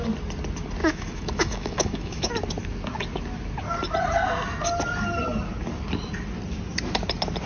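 Baby macaque giving short high squeaks and chirps with soft clicks, and a longer wavering call about three and a half to five and a half seconds in: the fussing sounds of a pampered baby monkey wanting to be held.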